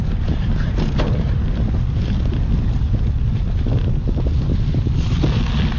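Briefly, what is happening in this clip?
Wind buffeting the microphone of a camera riding along on a cyclocross bike, with occasional clicks and rattles.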